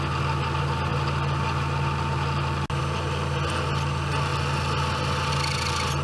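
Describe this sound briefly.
Vertical milling machine's spindle running as a 3/8-inch twist drill bores through a steel sleeve.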